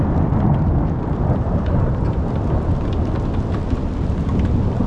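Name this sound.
thunderstorm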